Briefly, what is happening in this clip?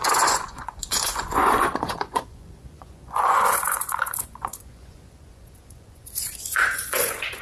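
Small plastic toy containers being handled and opened close to the microphone: scattered sharp plastic clicks and taps.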